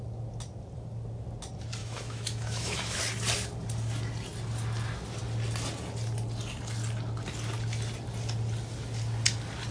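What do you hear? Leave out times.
Water dripping and splashing in a hole through the ice as a fish is handled at the hole, with several sharp clicks and knocks. A steady low hum runs under it.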